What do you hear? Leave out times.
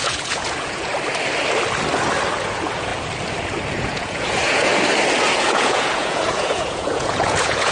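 Small sea waves breaking and washing up a sandy beach.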